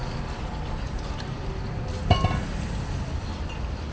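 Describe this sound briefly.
Busy street-stall background: a steady low rumble of traffic with occasional metallic clinks of dishes and utensils.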